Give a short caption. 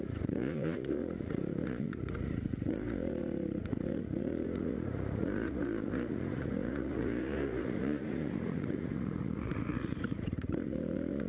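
Motocross dirt bike engine heard up close from a helmet-mounted camera, revving up and dropping back again and again as the rider accelerates, shifts and backs off around the track.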